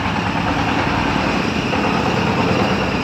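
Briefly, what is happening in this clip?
A steady, even mechanical running noise with a low hum, like an engine idling.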